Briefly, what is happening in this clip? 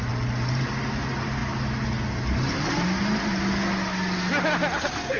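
A steady drone with a low hum.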